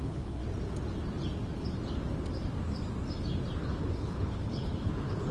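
Mountain stream rushing steadily, with a small bird's short, high chirps repeating over it.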